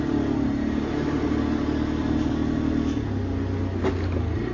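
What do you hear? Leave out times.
ATV (quad bike) engine running as it is ridden, its pitch rising and falling several times with the throttle.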